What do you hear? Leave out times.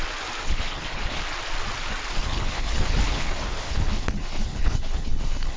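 A small river flowing in a steady rush, with wind buffeting the microphone in low gusts.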